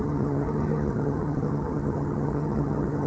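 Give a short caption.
Jet airliner cabin noise in cruise: steady engine and airflow noise, deep and even, with a steady humming tone running through it, heard from inside the cabin.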